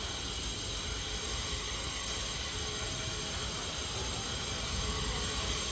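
Steady background hiss with a low rumble underneath and no distinct events.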